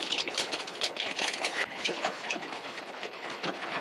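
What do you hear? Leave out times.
Aluminium foil tape being peeled off its backing and pressed onto foil-faced insulation board, with irregular crackling and crinkling of the foil.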